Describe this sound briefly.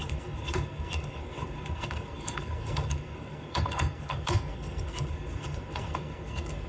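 Hand screwdriver undoing the heat-sink screws in a small-form-factor desktop PC, giving faint scattered clicks and taps of metal on metal.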